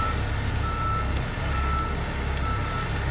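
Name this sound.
dump truck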